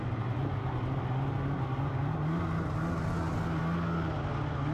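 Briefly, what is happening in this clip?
Snowmobile engine running steadily under way, heard from the rider's seat.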